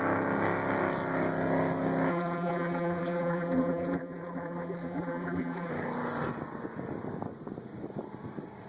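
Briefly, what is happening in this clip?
Powerboat engine running at full speed on a fly-by.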